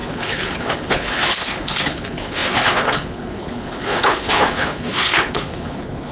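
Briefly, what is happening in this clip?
Paper pages of a sketchbook being flipped and fanned in repeated short bursts of rustling.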